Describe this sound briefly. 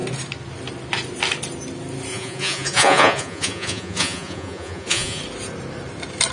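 Scattered metallic clinks and knocks as a motorcycle cylinder block and small tools are handled and set against each other during hand porting work.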